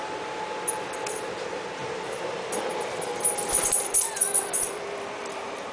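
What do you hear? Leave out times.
A dog moving about.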